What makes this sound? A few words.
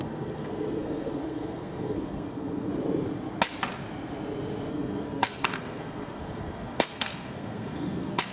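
paintball pistol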